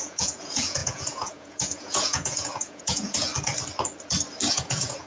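Irregular clicking of a computer keyboard and mouse: scattered single keystrokes and clicks.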